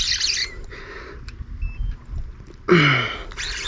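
Birds chirping in the background, with a short voiced exclamation that falls in pitch about three seconds in.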